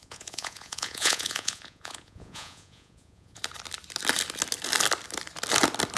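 Foil wrapper of a Panini Prizm basketball card pack crinkling as it is pulled from the box and handled, then crinkling and tearing as it is ripped open. Two spells of crinkling, with a pause of about a second between them.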